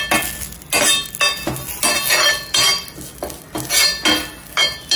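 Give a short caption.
Curry leaves sizzling in a hot black kadai while a metal slotted spoon stirs them, scraping and clinking against the pan in quick, irregular strokes.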